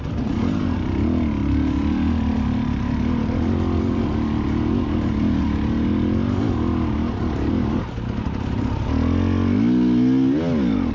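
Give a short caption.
A 300 cc two-stroke enduro motorcycle engine running under load.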